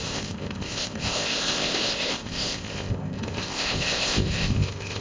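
Big-game fishing reel ratcheting in uneven bursts of half a second to two seconds as the line works under load from a hooked broadbill swordfish. A sharp knock comes right at the end.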